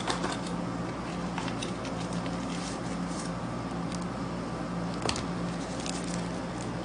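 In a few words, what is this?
plastic handling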